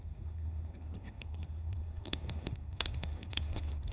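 Thin plastic film being handled, crinkling with sharp clicks and crackles that start about halfway through and peak near the end, over a low steady hum.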